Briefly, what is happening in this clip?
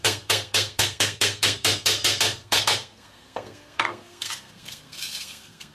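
Small hammer tapping a fretsaw-cut 2 mm brass motif laid on a wooden board.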